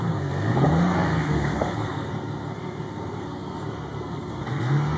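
Jeep engine revving up and easing back as it crawls up a rocky hill climb, twice: about a second in and again near the end.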